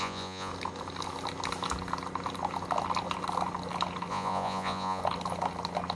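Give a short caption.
Keurig K-Cafe single-serve coffee maker brewing a 10-ounce cup: a thin stream of coffee pouring steadily into a glass mug over a steady machine hum, the splashing slowly softening as the mug fills.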